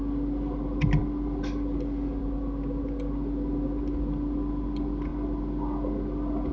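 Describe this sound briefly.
Occasional computer mouse and keyboard clicks over a steady low hum.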